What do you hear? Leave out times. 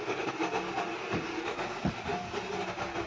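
A first-generation iRobot Roomba robot vacuum switched on: a click or two.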